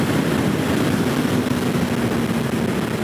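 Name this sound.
motorcycle engine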